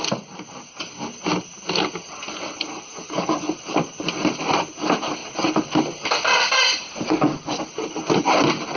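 Plastic engine cover of a Chevy Silverado 5.3 being handled and fitted over the intake: irregular taps, knocks and scrapes of plastic against the engine, with a louder scrape about six and a half seconds in.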